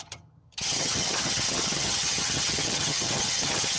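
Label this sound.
ratchet wrench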